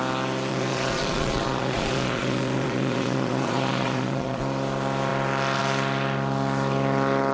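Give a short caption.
Beechcraft A36 Bonanza's six-cylinder piston engine and propeller at takeoff power.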